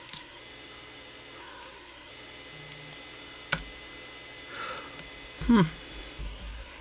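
Sparse small metallic clicks from a lock pick and tension wrench working the pins of a Metal ZX5J lock, a few scattered over several seconds, the pins being nudged one by one. About five seconds in comes a short hum-like vocal sound, the loudest thing in the stretch.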